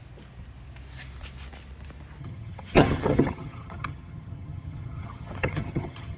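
A car door shut about three seconds in: one heavy thud with a smaller knock right after it. A few lighter knocks follow later.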